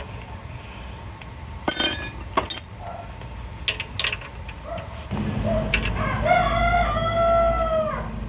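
A metal wrench clinks sharply and rings about one and a half seconds in, with a smaller click just after, while bolts on a car's clutch slave cylinder are being worked loose. Near the end a rooster crows once, one long call falling off at the end, over a low rumble.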